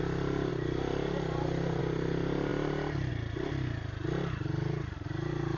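Motorcycle engine running under load on a rough, slippery climb. Its note holds steady, wavers and dips a few times about halfway through, then settles again.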